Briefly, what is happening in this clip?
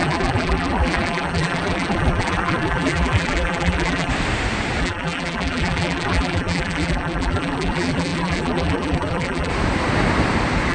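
Heavy surf from a rough sea breaking and washing up the beach: a steady rush of waves and foam that never lets up.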